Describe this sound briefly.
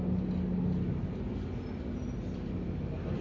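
City bus interior while driving: the engine running with its note shifting as the bus changes speed, over road noise.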